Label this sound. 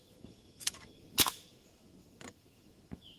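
paintball marker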